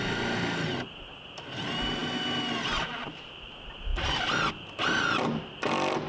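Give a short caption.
Cordless drill driving screws to fasten battens onto board-and-batten siding: five short runs of the motor, each speeding up and slowing, the last three quick and loudest.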